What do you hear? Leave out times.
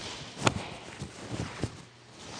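Bare feet stepping and landing on foam mats during a fast taekwondo form, with a handful of sharp snaps as strikes and kicks are thrown.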